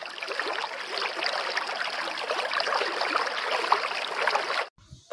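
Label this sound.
housefly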